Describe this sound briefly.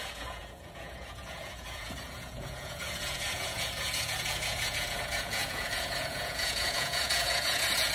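Manual push reel mower rolling over a lawn, its spinning blades cutting grass with a steady whirring clatter.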